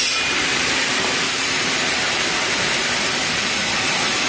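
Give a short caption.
Large sawmill band saw running steadily as red meranti timber is fed through it, a constant hum under an even hiss.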